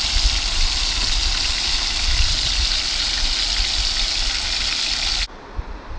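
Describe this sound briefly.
Bacon strips sizzling in a frying pan on a portable gas stove.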